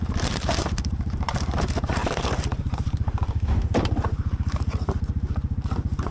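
Plastic bags and containers crinkling and crackling as recyclables are handled, with a sharp click about three and a half seconds in. Underneath, an engine idles with an even, fast low putter.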